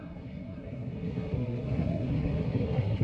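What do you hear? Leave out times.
Steady drone of a passenger boat's engine, heard first from inside the cabin.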